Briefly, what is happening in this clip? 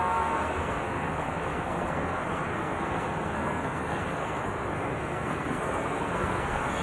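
Steady roadway traffic noise.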